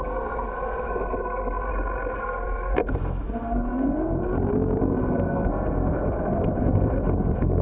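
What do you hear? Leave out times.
Ride noise from a moving bicycle: a steady rumble of wind and road on the microphone.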